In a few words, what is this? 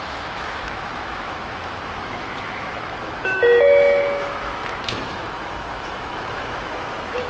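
train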